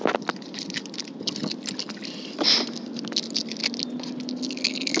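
A fishing net and its catch being handled in a wooden canoe: scattered small clicks, taps and rustles, with a sharp knock just after the start and a brief rush of noise near the middle. A faint steady hum comes in about halfway through.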